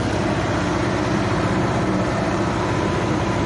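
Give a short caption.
Tractor diesel engine running steadily while pulling a tillage implement through corn stubble, heard from the seat just behind the exhaust stack.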